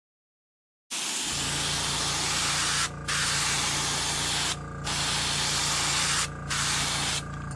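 Airbrush spraying paint: a loud, steady hiss that starts about a second in and runs in four passes, breaking off briefly three times, over a steady low hum. It stops just before the end.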